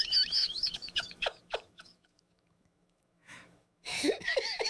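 High-pitched, squealing, warbling laughter in two bouts, with a gap of about two seconds between them.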